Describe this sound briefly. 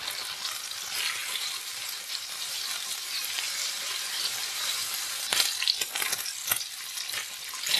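Bacon rashers sizzling in oil in a non-stick frying pan.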